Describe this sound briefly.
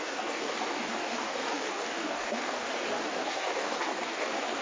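Shallow river flowing over a cobble bed: a steady rush of running water.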